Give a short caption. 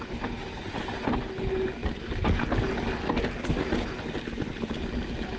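Mountain bike riding fast downhill over a rocky trail: a steady rush of wind on the microphone over the rumble and rattle of the bike and tyres on rock, with scattered sharp knocks.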